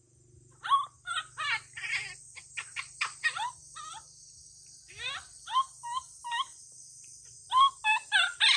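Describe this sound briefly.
Baby macaque crying.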